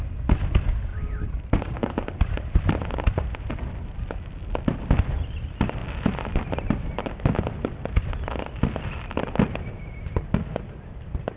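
Aerial fireworks shells bursting in a rapid-fire barrage, a dense run of bangs several a second, thinning out near the end.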